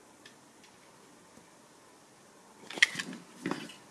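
Light handling noise from the tankless water heater's plastic heating-element block being turned over in the hands: a few faint ticks, then two short clatters about three seconds in.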